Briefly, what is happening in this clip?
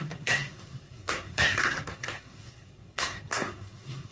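A tarot deck being shuffled by hand: a series of quick, irregular swishes and slaps as the cards are pushed from hand to hand.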